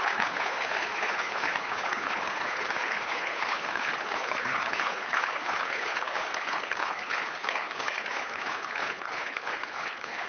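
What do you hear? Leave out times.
Theatre audience applauding.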